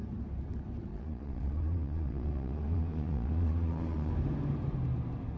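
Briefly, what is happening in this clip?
Volvo B11RT coach's 11-litre six-cylinder diesel engine heard from inside the coach while it drives, over a steady low rumble. The engine note rises and drops several times as the I-shift gearbox changes gear.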